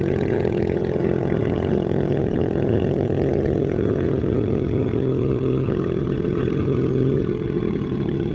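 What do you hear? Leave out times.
Motorcycle engine running.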